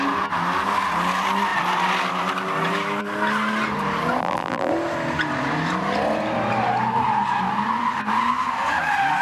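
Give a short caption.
Drift cars' tyres squealing steadily as they slide, while the engines rev up and down over and over on and off the throttle.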